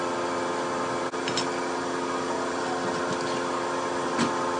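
Steady mechanical hum of a running kitchen appliance, one even droning tone with overtones, with a few light clinks from a spoon and a metal pan being handled.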